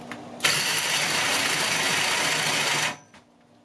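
Cordless drill driving a 1½-inch Milwaukee Hole Dozer hole saw into thick metal pipe. A loud, harsh cutting noise starts about half a second in and stops abruptly about two and a half seconds later.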